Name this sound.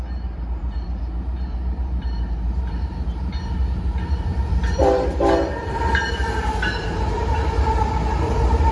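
freight train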